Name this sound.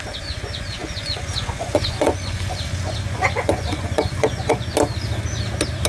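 knife chopping wood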